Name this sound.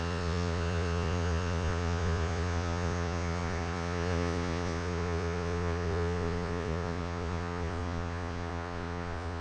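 car engine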